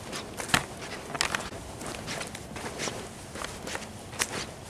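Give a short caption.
Footsteps on a forest path covered in dry fallen leaves: irregular crunches and rustles at a walking pace.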